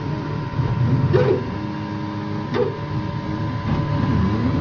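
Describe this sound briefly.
UP BOX 3D printer at work: its stepper motors whine in tones that rise and fall and hold steady as the print head travels back and forth laying down the part, over a steady fan tone.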